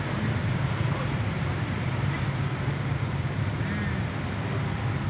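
Road traffic in a slow jam, with cars and motorcycles close by idling and creeping forward: a steady low engine rumble.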